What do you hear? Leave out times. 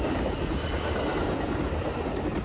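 Amtrak passenger train passing.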